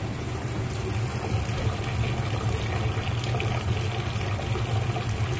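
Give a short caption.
Gas burner of a Burnham steam boiler running with a steady low rumble, while water gushes out of the open boiler drain.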